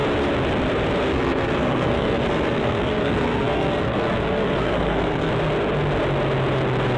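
Engine of a small off-road vehicle running loud at a fairly steady speed while riding, with a lower tone coming up over the last few seconds.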